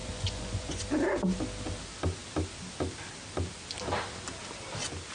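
Soft, scattered scuffling and light taps of 24-day-old kooikerhondje puppies moving and playing on fleece bedding, with a brief louder scuffle about one and a half seconds in.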